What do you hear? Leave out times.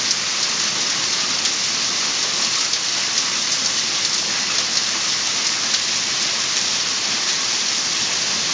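Heavy rain and hail pouring steadily onto stone paving and walls, a dense even hiss.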